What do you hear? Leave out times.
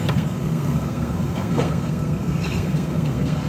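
Restaurant wok range running with a steady roar from the high-powered gas burner and exhaust hood, while a metal ladle stirs and scrapes noodles in the wok, giving a few scattered metal clinks over sizzling.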